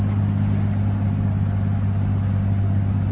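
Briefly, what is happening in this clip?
A car running at a steady pitch, heard from inside the cabin: a steady low drone with a hiss over it.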